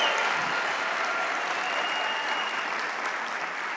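Large auditorium audience applauding, the clapping slowly dying away.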